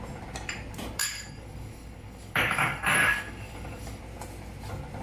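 A ladle knocking and scraping against an aluminium frying pan as grated coconut is stirred into melted jaggery syrup. A sharp knock comes at the start, then a couple of light clicks, and a louder clattering scrape about two and a half seconds in.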